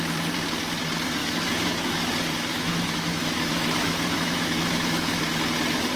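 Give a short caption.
Motorboat engine running at a steady speed, heard from on board: a constant low hum with a steady rushing noise over it.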